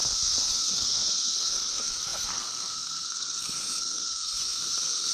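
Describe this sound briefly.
A steady high hiss of creek-side outdoor ambience, with faint irregular low rustling beneath it.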